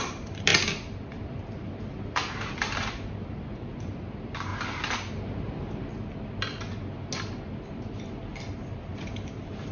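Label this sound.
pencil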